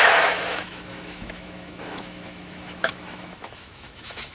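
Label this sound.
page turning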